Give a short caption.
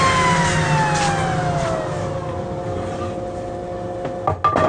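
Table saw ripping a board of soft maple.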